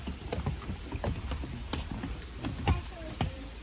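Several people's footsteps on a wooden boardwalk and stairs: irregular knocks on the planks over a steady low rumble.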